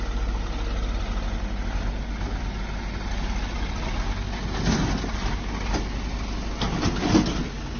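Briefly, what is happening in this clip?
Sonalika tractor's diesel engine running steadily at idle, with a few sharp knocks along the way.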